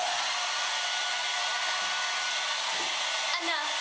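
Handheld hair dryer blowing steadily: a loud, even rush of air with a faint steady whine in it.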